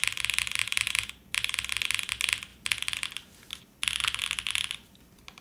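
Mechanical keyboard typing: a Line Friends TKL with a top-mounted polycarbonate plate, no foam, factory-lubed JWK V One switches and GMK keycaps, typed in several quick bursts of keystrokes with short pauses between them.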